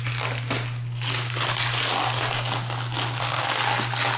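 Clear plastic wrapping crinkling and crackling as it is pulled and torn off a book by hand. It comes in irregular handfuls, louder about halfway through and again near the end.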